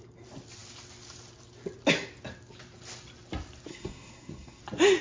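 Short breathy vocal sounds from a person: one about one and a half seconds in and a louder, voiced one near the end. Faint low knocks come in between.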